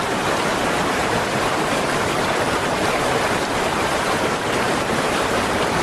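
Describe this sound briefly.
Steady rushing of heavy rain and wet-road spray heard from a moving scooter, with no break or change.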